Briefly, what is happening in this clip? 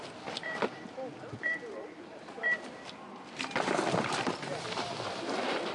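Race start-gate countdown.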